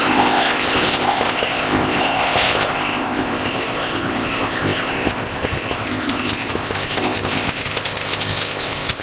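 Heavy rain falling steadily, with frogs calling through it: short, low, hooting notes repeated about once a second, the calls of banded bullfrogs (Asian painted frogs).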